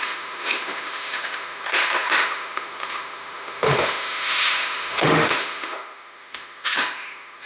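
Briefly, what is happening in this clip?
A cardboard gift box handled on a wooden tabletop: scattered taps, knocks and cardboard rustles as it is set down and opened.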